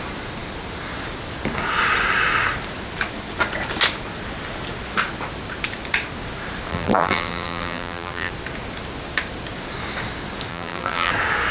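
Light clicks and knocks of small tools being handled and set down on a hobby desk, with one sharper knock about halfway through, and a few short breaths through the nose.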